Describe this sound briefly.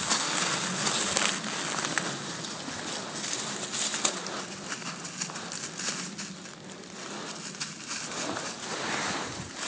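Footsteps crunching through dry fallen leaves on a forest floor, an irregular crackling rustle.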